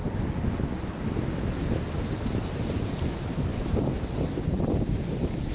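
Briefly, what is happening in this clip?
Strong wind buffeting the microphone, a loud, continuous low rumble, with surf breaking behind it.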